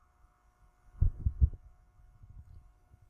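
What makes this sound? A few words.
thump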